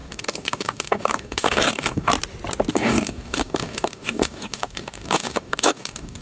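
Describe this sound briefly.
A knife cuts into a spaghetti squash and scrapes out its seeds and pulp, with many small crackles and crunches throughout.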